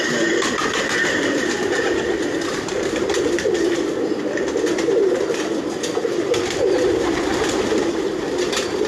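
A flock of domestic pigeons in a loft cooing, many overlapping coos at once without a break, with scattered sharp clicks and taps, the loudest about a second in.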